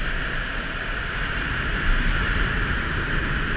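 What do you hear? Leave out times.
Longboard wheels rolling on asphalt.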